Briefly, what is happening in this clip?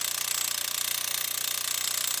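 Small electric power hammer driving a steel T-post into hard, rocky ground, hammering rapidly and steadily without a pause.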